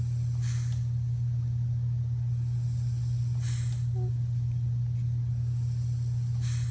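Home medical breathing machine running: a steady low hum with a short hiss of air about every three seconds.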